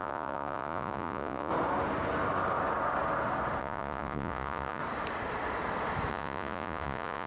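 Class 57 diesel locomotive, with its EMD two-stroke V12, running as it heads a passenger train round a curve: a steady engine drone that grows gradually quieter, with one short knock about four and a half seconds in and a brief faint squeak about a second later.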